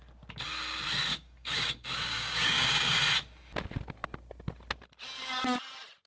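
Power drill boring a hole overhead into an RV's ceiling panel, run in several short bursts with a steady motor whine. The longest and loudest burst runs from about two to three and a half seconds in; a shorter one follows a little after five seconds, with a few clicks between them.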